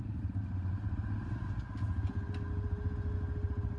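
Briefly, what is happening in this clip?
Motorcycle engines running, a loud, low, rough engine sound that holds steady throughout.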